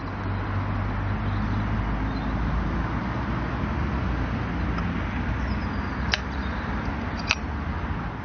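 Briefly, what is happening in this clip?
Steady road traffic going round the roundabout.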